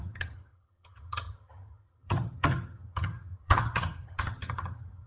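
Typing on a computer keyboard: a run of keystrokes in uneven clusters with short pauses, each key press a sharp click with a dull thud beneath it.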